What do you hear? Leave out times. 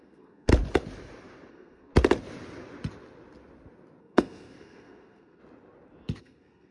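Aerial firework shells bursting in the sky.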